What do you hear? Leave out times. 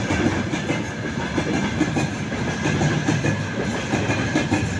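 Work train's flatcars, loaded with track panels, rolling steadily past close by: wheels rumbling and clicking over the rail joints, with a thin steady high ring running through it.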